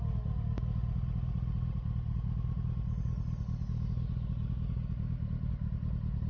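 Kawasaki ZX-10R inline-four idling steadily through its twin race exhausts, a deep, even rumble with no revving. A single sharp click about half a second in.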